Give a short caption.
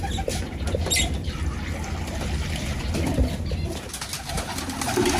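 Pigeons flapping their wings in short bouts.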